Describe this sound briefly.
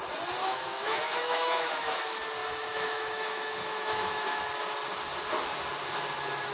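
Small electric drill running with a thin bit in a car headlamp housing, drilling out a rusted screw.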